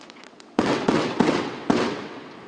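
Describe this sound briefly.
A 178-shot, 1.25-inch consumer fireworks cake firing.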